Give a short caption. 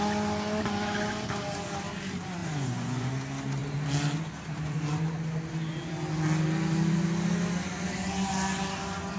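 Engines of a pack of banger-racing cars running around the track.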